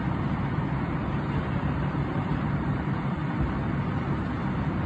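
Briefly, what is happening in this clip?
Fire engine's diesel engine running steadily while it pumps water to the hose lines: a continuous, unchanging low hum.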